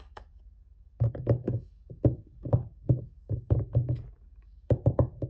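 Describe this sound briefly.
Hard bars of soap knocking and clacking against one another as hands handle and shift a heap of them.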